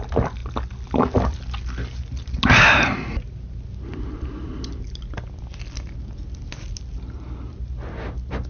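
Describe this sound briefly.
Close-miked eating sounds: wet chewing and crunching of food in short irregular clicks.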